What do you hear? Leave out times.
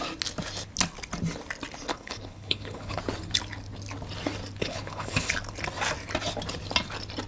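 Close-miked eating: people chewing and slurping spicy noodles, with many short wet mouth clicks and smacks throughout.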